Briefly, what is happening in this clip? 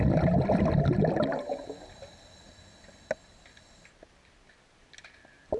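Heard underwater.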